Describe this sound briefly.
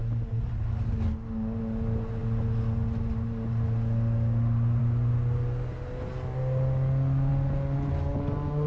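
Mini Cooper S R53's supercharged 1.6-litre four-cylinder engine, heard from inside the cabin while driving.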